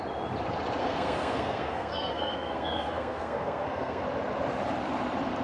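Diesel locomotive engine running steadily at idle while the locomotive stands at the platform, growing slightly louder toward the end.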